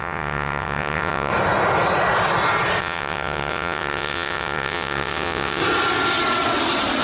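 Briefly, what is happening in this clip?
Airbus A320 airliner on approach with gear down, its turbofan engines growing louder as it comes in low.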